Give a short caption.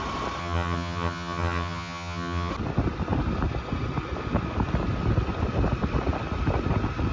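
Engine sound across several edited cuts.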